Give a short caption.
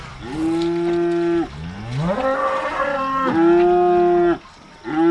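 Cows and calves bawling, many long moos from several animals overlapping, some deep and some higher-pitched.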